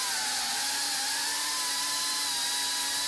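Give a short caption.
FPV quadcopter's electric motors and propellers buzzing with a high whine.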